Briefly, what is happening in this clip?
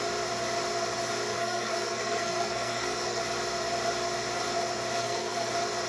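A 7 CFM HVAC vacuum pump running with a steady, even hum, pulling a deep vacuum on a jar of water so that the water boils and cools.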